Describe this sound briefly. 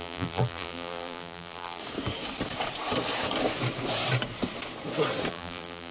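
Someone climbing down a wooden cellar ladder: irregular knocks and thumps of feet and hands on the wooden rungs, with clothing rustling as they go.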